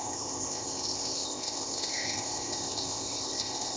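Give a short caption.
Chopped onions sizzling in oil in an aluminium pot, being sautéed toward golden brown: a steady hiss that grows slightly louder, with a few faint crackles. A steady low hum runs underneath.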